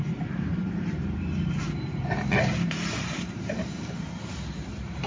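Felt-tip marker rubbing and scratching on paper as a letter is traced, then a few short handling clicks and rustles as the pen is put down and the sheet moves, over a steady low hum.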